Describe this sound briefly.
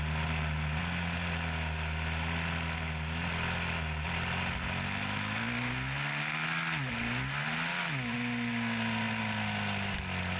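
A vehicle engine running steadily under load with a constant rush of noise.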